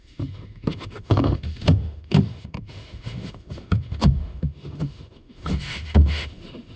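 Plastic centre speaker cover on a Porsche 911 (991.2) dashboard being pried up with a plastic trim tool and fingers. Its retaining clips let go in several sharp snaps, with plastic creaking and rubbing in between.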